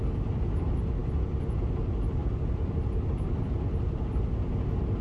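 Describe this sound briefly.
Steady road and engine noise inside a truck cab cruising at about 70 mph on the highway, an even rumble without breaks.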